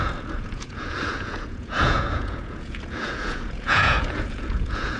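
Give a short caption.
Mountain biker's heavy breathing, recorded close to the mouth by a chin-mounted helmet camera.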